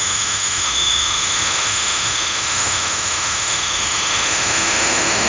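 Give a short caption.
Tarot Ironman 650 quadcopter's electric motors and propellers running in a hover, with a steady high-pitched whine.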